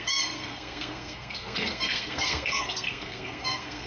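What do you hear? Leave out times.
Tap running into a bathroom sink while hands splash water onto a face to rinse off face wash, with scattered short splashes.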